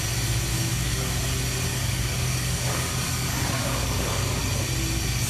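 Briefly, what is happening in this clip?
Haas VF-4SS CNC vertical mill running, its spindle head traversing, with a steady mechanical hum and hiss.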